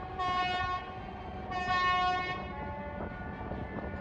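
Tugboat horns sounding together in celebration of the refloated container ship: two loud blasts, each about a second long, over other horns held steady underneath.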